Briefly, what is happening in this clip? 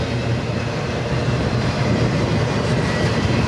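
Loaded double-stack container well cars of a long freight train rolling past.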